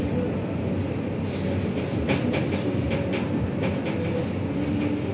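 Steady low rumbling room noise in a cafe, with a few faint clicks and short faint tones over it.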